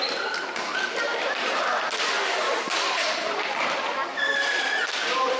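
Rink hockey play in an echoing hall: sharp clacks of sticks striking the ball and the ball hitting the boards, every second or so, with players' shouts in between.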